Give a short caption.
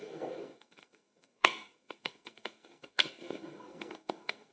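Hands handling paper and an upturned bowl on a tabletop while a pencil scratches around the bowl's rim to trace a circle, in irregular bursts of scraping and rustling with scattered sharp knocks and clicks.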